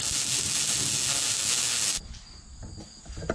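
Wire-feed welding arc crackling and sizzling steadily as a bead is laid on a steel frame, stopping suddenly about two seconds in.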